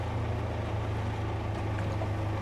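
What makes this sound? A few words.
boat engine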